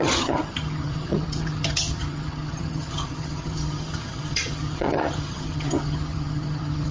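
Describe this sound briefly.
Close-mic chewing of crispy fried chicken skin.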